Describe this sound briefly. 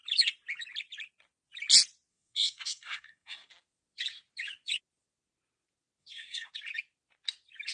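Budgerigar chattering and warbling: a string of short chirps and squawky notes with brief pauses.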